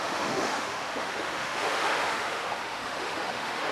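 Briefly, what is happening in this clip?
Small sea waves lapping and washing onto a sandy beach.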